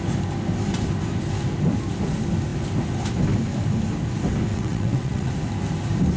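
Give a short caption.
Tatra T3 tram heard from inside the passenger saloon while running: a steady low rumble of wheels on rails throughout.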